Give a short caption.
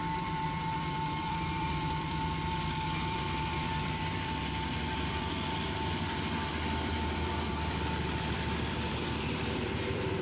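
Two diesel locomotives, Alstom Class M9 870 leading Class M5b 768, passing close by under power: a loud, steady engine drone.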